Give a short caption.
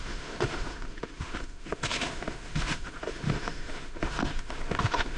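A hiker's footsteps on a dirt, gravel and rock forest trail, walking downhill.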